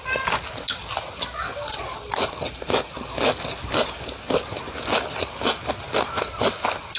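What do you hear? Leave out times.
Close-miked crunching as raw cucumber slices are bitten and chewed.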